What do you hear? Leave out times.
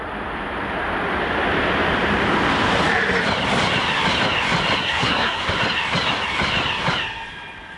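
Passenger trains passing through a station at speed, their wheels clattering on the rails. The sound comes in three loud passes broken by abrupt cuts.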